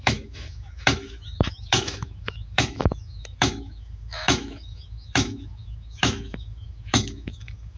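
Hammer blows on the metal fitting of a water pump, struck one-handed in a steady rhythm a little under a second apart, each a sharp ringing knock.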